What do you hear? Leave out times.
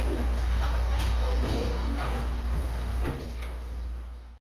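Passenger doors of an Izukyu electric train sliding shut over the steady low hum of the stopped train, with several knocks and clicks. After a sudden cut to silence, a short pitched toot follows, typical of a train horn.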